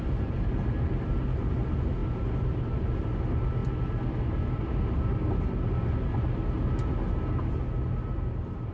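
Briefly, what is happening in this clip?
Steady road and tyre noise of a car cruising at highway speed, heard from inside the cabin, with a deep low rumble and a faint high whine.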